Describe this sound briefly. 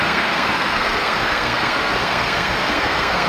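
Steady outdoor background hiss with a few small clicks.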